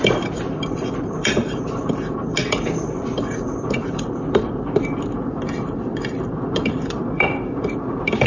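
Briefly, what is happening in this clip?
A kitchen utensil stirring flour in a glass baking dish.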